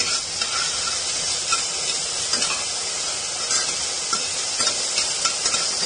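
Diced carrot, green beans and peas sizzling in ghee in a stainless steel pressure cooker. A steel spoon stirring them clicks and scrapes against the pan again and again over the steady sizzle.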